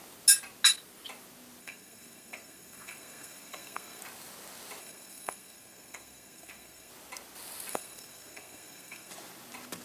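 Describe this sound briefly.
A clock ticking steadily in a quiet room.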